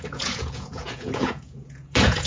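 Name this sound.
kitchen sink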